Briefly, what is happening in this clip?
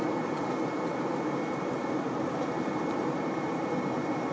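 Steady cockpit noise of a small fixed-wing aircraft in flight on approach: engine and airflow make an even noise with a thin, high steady whine running through it.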